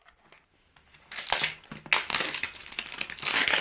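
Clear plastic wrapping on a phone box being torn open and crinkled. The crackling starts about a second in and grows louder and denser toward the end.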